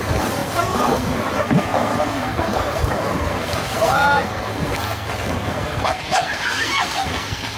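Water sloshing and lapping around elephants and people wading in a lake, with short voices calling out a few times, notably about halfway through and near the end.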